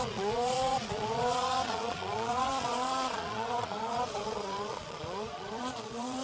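Mountain snowmobile's two-stroke engine revving hard in deep powder, its pitch rising and falling over and over, about once a second, as the throttle is worked on and off.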